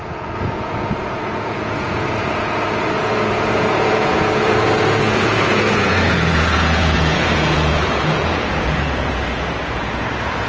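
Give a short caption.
Road traffic passing close by: a steady rush of tyres and engines.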